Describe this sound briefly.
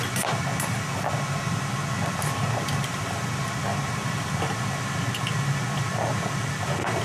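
Steel bicycle brake cable being fed through its housing and pulled tight by hand: a few light clicks and taps.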